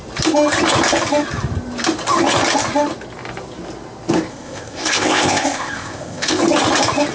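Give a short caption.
Briggs & Stratton 875 overhead-valve engine on a pressure washer being pull-started.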